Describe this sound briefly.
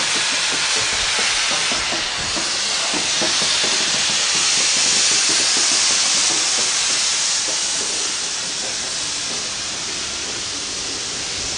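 NSW 35-class steam locomotive 3526 running through with a steady hiss of steam.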